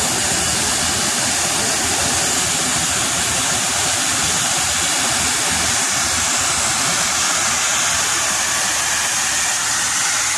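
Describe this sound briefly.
Multi-torch oxy-fuel cutting machine hissing steadily as its cutting jets burn through thick steel plate.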